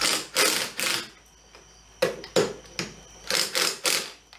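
Cordless impact wrench run in a series of short bursts, tightening the nuts that hold a leveling spacer to the top of a truck's coil-over strut.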